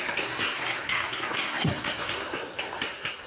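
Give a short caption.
An audience applauding.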